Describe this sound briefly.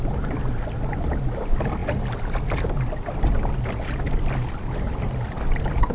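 Fishing kayak on a lake: water lapping and splashing against the hull, with small knocks and a low drone that wavers up and down.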